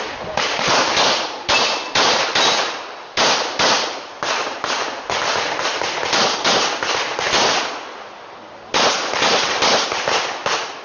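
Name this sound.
pistol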